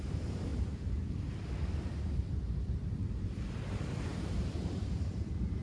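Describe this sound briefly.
Wind buffeting the microphone with a heavy low rumble, over surf washing in on a beach.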